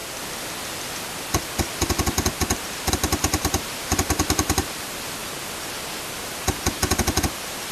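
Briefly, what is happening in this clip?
Paintball markers firing.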